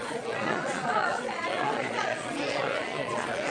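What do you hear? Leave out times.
Many overlapping conversations in a large room: a steady babble of small groups of people talking at once, no single voice standing out.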